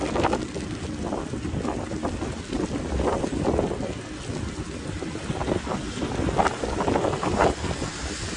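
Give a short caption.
Wind buffeting the microphone of a camera riding along on a moving e-bike.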